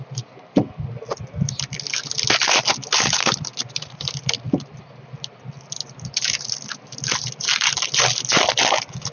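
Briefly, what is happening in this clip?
Plastic wrapper of a baseball card pack crinkling and tearing as it is opened and the cards are pulled out, in three spells of crackling with quieter handling between.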